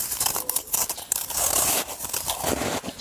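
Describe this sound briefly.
Close-miked crunching and chewing of powdery freezer frost, a dense crackle of bites, with a spoon scraping the frost in a plastic tub.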